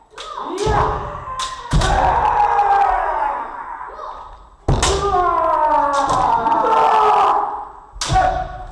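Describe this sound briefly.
Kendoka in a large hall shouting long kiai, several voices overlapping and falling in pitch, mixed with sharp cracks of bamboo shinai strikes and low thuds of stamping feet on the wooden floor, all echoing.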